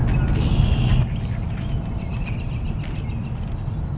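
Outdoor park ambience: small birds chirping and twittering over a low steady rumble, which drops away about a second in.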